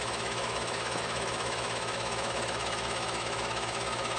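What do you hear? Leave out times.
Film projector running steadily, the continuous mechanical whirr and chatter of its film-advance mechanism.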